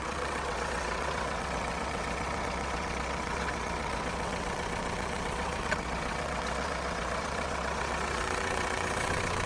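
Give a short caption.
VW Golf 3's 1.9 TDI AHU four-cylinder turbodiesel engine running steadily.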